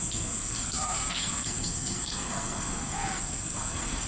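Crickets chirring steadily at a high pitch, with a few faint clicks, the clearest about a second in.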